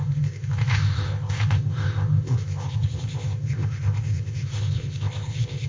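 Felt-tip marker colouring in boxes on a paper savings-challenge card: quick, rhythmic scratchy strokes, a couple of them louder about a second and one and a half seconds in. A steady low hum runs underneath.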